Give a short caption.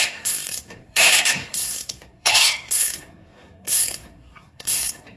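Ratchet socket wrench being worked back and forth to unscrew the threaded brake-actuating rod on a tractor's brake.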